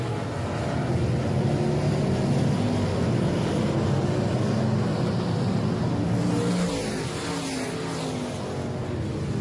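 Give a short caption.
A field of street stock race cars running at racing speed on a dirt oval, many engines overlapping at different pitches. The sound swells and falls as cars pass close.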